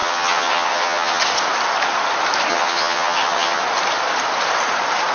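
Steady rain falling on wet concrete: an even hiss with many small, sharp drop ticks scattered through it.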